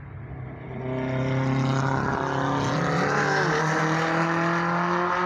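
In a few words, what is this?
race car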